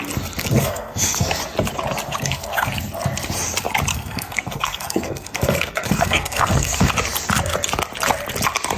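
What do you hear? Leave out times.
A dog chewing raw chicken held to its mouth, with wet smacking and irregular, closely spaced chewing clicks throughout.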